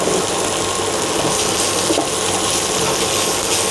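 Onion, garlic and ginger in Schezwan sauce sizzling in oil in a frying pan, stirred with a spatula, with a couple of light scrapes against the pan.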